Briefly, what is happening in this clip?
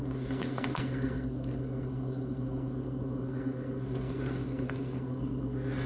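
MRE meal pouches crinkling and knocking as they are handled.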